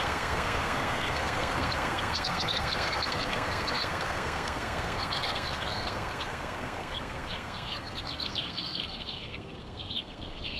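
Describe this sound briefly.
A shallow river rushing over a gravel riffle, with birds chirping over it in short high bursts.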